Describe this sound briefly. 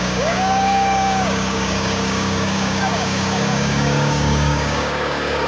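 Motorboat engine running steadily while towing, its pitch stepping up or down a few times, over the rush of water churning in the wake. Short calls and whoops from people's voices come through now and then.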